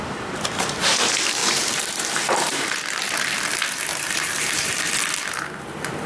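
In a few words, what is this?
laptop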